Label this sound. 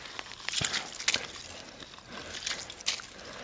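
ice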